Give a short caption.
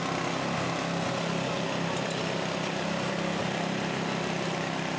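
An engine running steadily at a constant speed, a continuous even hum that does not change in pace or level.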